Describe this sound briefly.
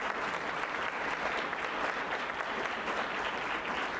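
An audience applauding steadily: many hands clapping at once.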